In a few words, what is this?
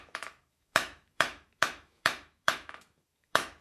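hammer on anvil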